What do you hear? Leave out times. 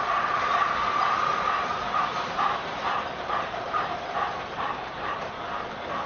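O gauge model freight train rolling past on three-rail track.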